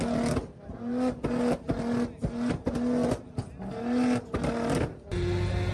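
Widebody Nissan GT-R's twin-turbo V6 being revved in a string of about eight short, sharp blips, with exhaust pops and cracks between them as it spits flame. Near the end the sound cuts abruptly to a steady low engine drone.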